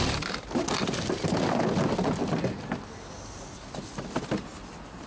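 A crash, then cardboard boxes tumbling and knocking against each other and the ground for about three seconds, followed by a few scattered knocks as the pile settles.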